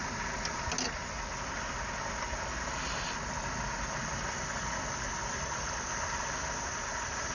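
Steady low background hum and hiss with no clear source, and a faint click about half a second in.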